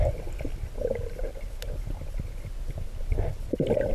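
Underwater sound heard through a GoPro's waterproof housing: a steady low, muffled rumble of moving water, with short gurgles scattered through it and a faint click about halfway.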